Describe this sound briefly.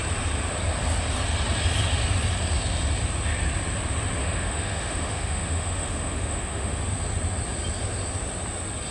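Jet engines of a Citilink Cargo airliner rolling along the runway: a steady low rumble that slowly fades. A thin, steady high whine runs above it.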